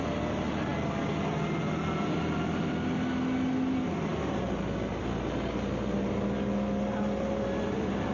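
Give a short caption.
MCW Metrobus with a Cummins diesel engine, heard from inside the bus.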